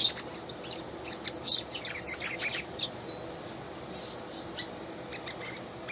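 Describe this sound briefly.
A flock of caged budgerigars chattering.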